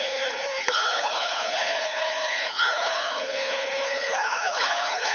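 A group of boys' and young men's voices chanting together in a loud, sustained mass of voices. Sharp shouts break in twice, about a second in and near three seconds in.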